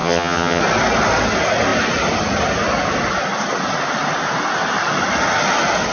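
Road traffic driving past close by: tyre and engine noise as a steady rush, with a large vehicle passing right in front of the microphone.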